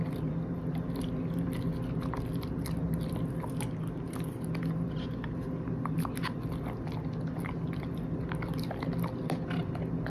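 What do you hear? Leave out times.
Shepherd-mix dog gnawing and chewing an "everlasting" chew treat: irregular crunches and teeth clicks throughout, over a steady low hum.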